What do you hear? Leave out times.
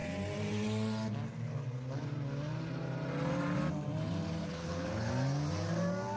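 Engines of several bump-and-run race cars running together on a dirt track, revving up and down over one another.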